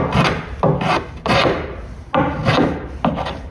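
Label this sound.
hand plane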